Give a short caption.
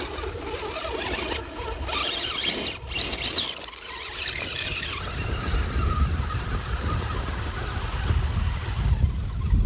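Electric motors and geartrains of 1/10-scale RC crawler trucks whining as they climb over creek-bed rocks, with a few sharp knocks of tyres and rocks along the way.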